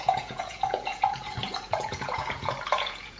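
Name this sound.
liquid pouring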